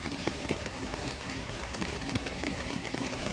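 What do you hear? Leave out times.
Steady rain falling on a tarp, an even hiss with scattered sharp ticks throughout.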